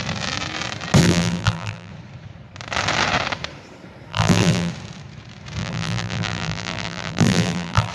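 Aerial firework shells bursting, three loud booms about three seconds apart, each followed by a smaller crack, with a hissing sound between the bursts.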